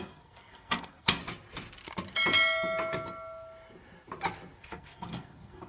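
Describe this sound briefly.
Screwdriver clicking and scraping on the screws and clips of a car's engine undershield, in scattered sharp clicks and knocks.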